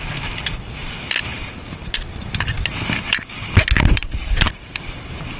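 Handling knocks in a fishing boat as a long-handled landing net is worked over the side: scattered clicks and knocks, with a cluster of loud thumps about three and a half seconds in.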